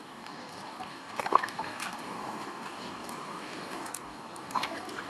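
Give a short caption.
Shallow seawater splashing and trickling as a child's hands scoop and rub water at the shoreline.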